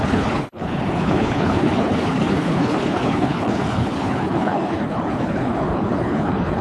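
Ocean surf breaking on a beach, a steady loud rush mixed with wind on the microphone; the sound cuts out for an instant a little under half a second in.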